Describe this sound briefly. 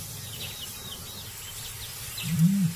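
Male ostrich booming.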